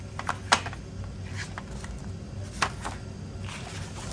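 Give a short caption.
Plastic CD jewel case and its paper photo booklet being handled: scattered small clicks and rustles as the case is opened and the pages are turned, with a few sharper clicks.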